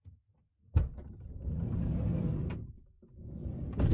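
Hyundai Starex sliding side door unlatched with a sharp click and rolled open along its track, ending in a clunk. A second, shorter slide with another knock follows near the end.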